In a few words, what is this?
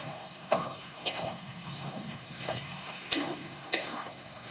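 stirring spatula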